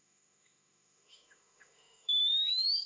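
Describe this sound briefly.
Oriental magpie-robin (kacer) singing bursts of quick, varied whistled phrases full of mimicked notes (isian).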